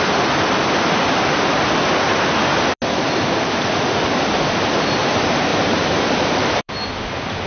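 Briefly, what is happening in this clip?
Mountain stream rushing and splashing over rocks in small cascades, a steady loud rush of water.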